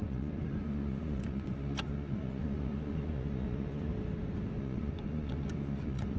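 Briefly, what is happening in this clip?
Steady cabin noise inside a Boeing 787-9 airliner: an even low rush of air with a faint steady hum.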